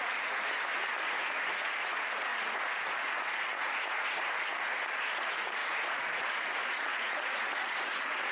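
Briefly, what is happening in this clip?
Cinema audience applauding, a long, steady round of clapping that holds at an even level throughout.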